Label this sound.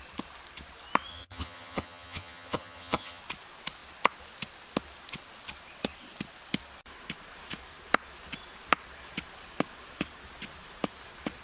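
mortar and pestle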